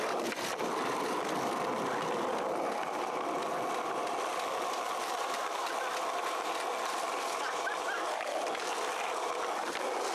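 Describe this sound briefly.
Skateboard wheels rolling over pavement and asphalt with a steady rumble, growing louder and softer a few times, with a few short clacks.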